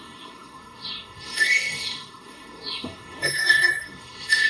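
Samsung washing machine control panel beeping as its program dial is turned and buttons are pressed: a rising two-note beep about one and a half seconds in, a longer steady beep around three and a half seconds, then a short beep near the end, with soft swishes of the hand on the panel between them.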